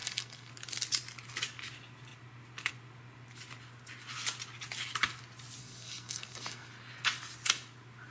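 Clear plastic stamp sheets and packaging crinkling and rustling in short, irregular crackles as they are shifted about by hand on a tabletop.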